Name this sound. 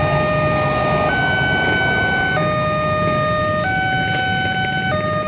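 level crossing alarm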